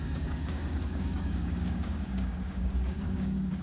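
Off-road 4x4's engine running at low revs, picking up a little between about two and three and a half seconds in.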